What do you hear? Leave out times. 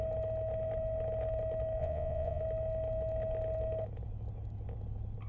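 Fire-department paging tones over a two-way radio.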